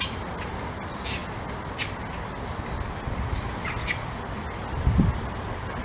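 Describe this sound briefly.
A few short bird calls scattered through, over a steady low rumble of wind and handling noise.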